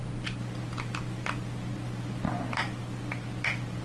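Small, faint plastic clicks as the halves of a 3D-printed camera case are worked apart by hand, a scattered handful of them with two sharper clicks near the end.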